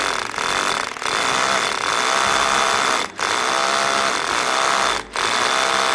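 Hammer drill with a masonry bit boring into a concrete curb, running steadily under load. It stops briefly three times, about half a second, three and five seconds in.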